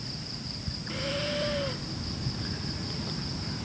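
Spotted wood owl giving one soft, hoarse screech about a second in, under a second long, rising slightly and falling in pitch. A steady high drone of night insects sounds behind it.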